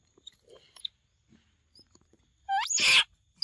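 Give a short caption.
Young macaques screeching in short, loud, high-pitched bursts.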